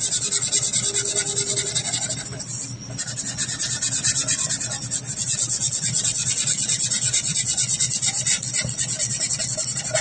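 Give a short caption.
Felt-tip sketch pen scratching on paper in rapid back-and-forth colouring strokes.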